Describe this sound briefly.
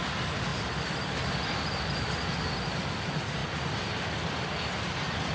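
Freight train passing: two GE diesel-electric locomotives, an AC44C6M rebuild and a C44-9W.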